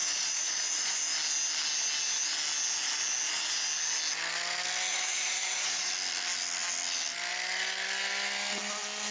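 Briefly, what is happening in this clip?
Electric angle grinder grinding a rusty steel trailer frame down to bare metal for a welder's ground clamp: a steady high grinding hiss over the motor's whine.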